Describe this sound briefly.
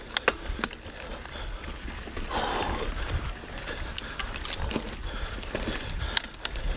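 Silverback mountain bike rolling over rough ground: a run of irregular clicks, knocks and rattles from the bike over a constant tyre-and-trail noise, with wind rumbling on the helmet camera's microphone.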